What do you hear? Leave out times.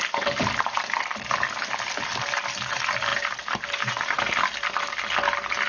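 Battered oysters deep-frying in a pot of hot oil: a steady, dense crackle and sizzle of many small pops, while a wire mesh skimmer stirs and turns them in the oil.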